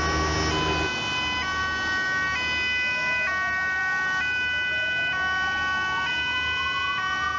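Police van siren sounding a two-tone hi-lo pattern that switches pitch about once a second, with a slow wail rising and then falling beneath it. A low engine hum stops about a second in.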